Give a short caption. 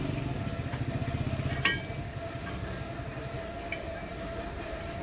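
A motor running steadily.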